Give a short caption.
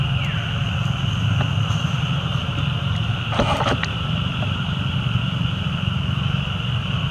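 Forest ambience.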